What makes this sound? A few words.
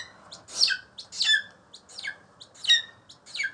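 eagle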